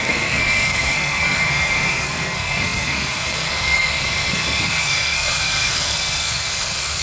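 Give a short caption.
Airbus A319 jet engines whining steadily as the airliner rolls away on the ground, the whine fading with distance.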